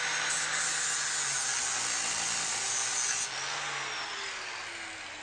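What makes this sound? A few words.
angle grinder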